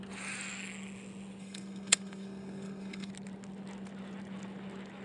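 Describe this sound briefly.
A fishing cast and retrieve.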